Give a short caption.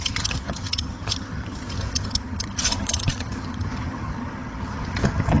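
Metal climbing and rigging hardware clinking and jingling on a tree climber's harness, in quick clusters of small clicks.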